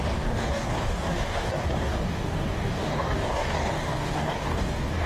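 Dry Quikrete concrete mix pouring out of a paper bag onto rocks: a steady rushing hiss.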